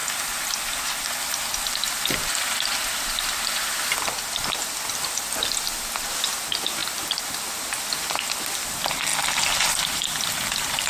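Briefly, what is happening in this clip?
Raw meatballs sizzling in shallow hot oil in a frying pan, a steady hiss with many small crackles and pops.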